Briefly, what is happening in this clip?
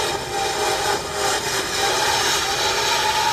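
Train running on the rails: a steady rushing noise with a wavering, high metallic squeal on top, typical of wheels or brakes on the rail.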